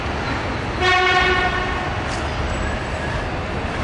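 A horn sounds once, a single steady tone lasting about half a second, about a second in, over a low steady background rumble.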